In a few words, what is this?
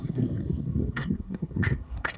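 kick scooter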